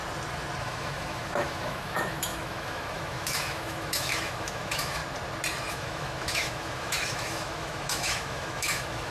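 Metal spatula scraping and clinking against a stainless steel wok as tomato sauce is stirred, with a sharp clank about one and a half seconds in and then short scrapes roughly every half second.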